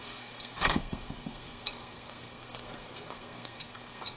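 Light kitchen clinks as chopped green bell pepper is added: a small ceramic dish and a spoon knocking against a stainless steel mixing bowl. One sharper knock about a second in, a few softer ones right after, then scattered faint ticks.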